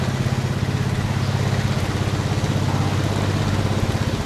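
Vehicle engine running at a steady, even speed, with a low hum and a fast regular throb.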